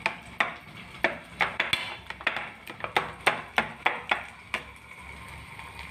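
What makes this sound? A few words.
spoon on plate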